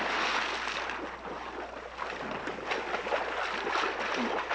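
Water splashing hard and repeatedly as a person thrashes through shallow water, with many sharp splashes over a steady wash of spray.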